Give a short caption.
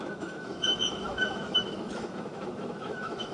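Heavy work machine moving along a track, with a high metallic squeal that keeps starting and stopping and loud clanks between the squeals.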